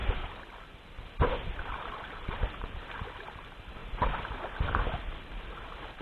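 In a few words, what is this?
water splashing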